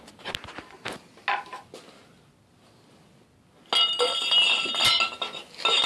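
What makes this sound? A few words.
metal striking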